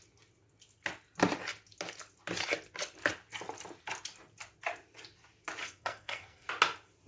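A utensil stirring grated zucchini and carrot through thick yogurt in a large bowl: irregular wet squelches and light knocks against the bowl, a few each second.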